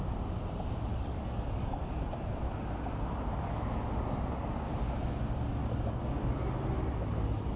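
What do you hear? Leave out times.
Steady city road traffic: engines and tyres of passing cars and buses.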